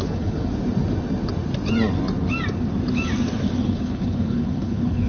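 Steady low engine and road rumble of a car driving, heard from inside the cabin, with a few short high chirping calls coming and going over it.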